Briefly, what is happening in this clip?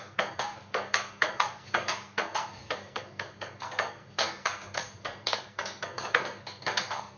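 Table tennis ball knocked back and forth in a fast rally.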